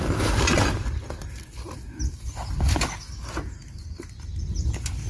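Rustling and scraping as a wire-mesh fish trap is handled among dry grass, with a louder rustle just under a second in and a few sharp clicks later.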